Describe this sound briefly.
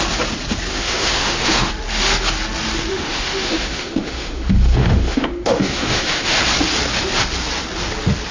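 Packaging being handled.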